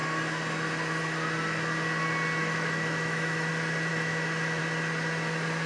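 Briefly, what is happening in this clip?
Juiceman centrifugal juicer's motor running with a steady hum while produce is pressed down the feed chute with the food pusher.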